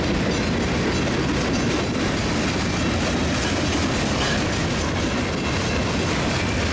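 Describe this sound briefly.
Freight train cars rolling past close by: a steady, loud rumble of steel wheels on the rails, with scattered clicks and clanks as the wheels pass over the rail joints.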